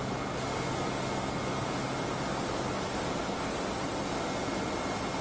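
Industrial processing machinery and its conveyor running: a loud, steady mechanical noise with a constant thin high whine and a low hum underneath.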